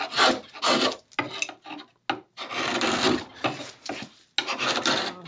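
A freshly sharpened chisel paring by hand through dense cedar: about six rough scraping cuts, each a fraction of a second to a second long, with short pauses between. The dense wood makes hard going even for the sharp chisel.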